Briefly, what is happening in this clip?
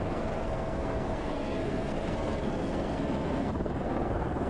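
Helicopter heard from inside its open-sided cabin in low flight: a loud, steady rotor and engine rush with a constant whining tone.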